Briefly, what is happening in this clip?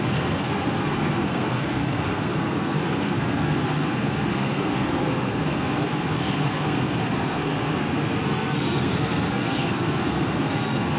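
Steady rushing background noise, even throughout, with no distinct events standing out.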